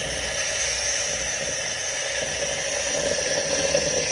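Steam wand of a Philips Saeco Poemia espresso machine hissing steadily as it vents steam and hot water into a plastic jug, flushing descaling solution through the steam circuit.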